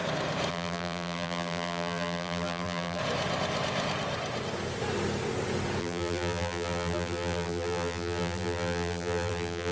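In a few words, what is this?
tractor engine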